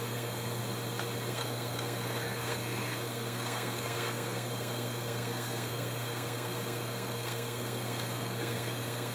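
Low, steady electrical hum and hiss, with a few faint, scattered soft clicks.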